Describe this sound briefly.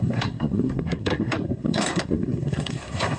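Hand ratchet wrench clicking in irregular runs of short strokes as it is worked back and forth on a threaded fastener, with light metal knocks from tool and parts.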